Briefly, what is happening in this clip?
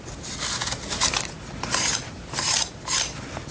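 Utility-knife blade shaving and crumbling a pressed block of crunchy powder: many quick, dry scraping and crackling strokes at an uneven pace.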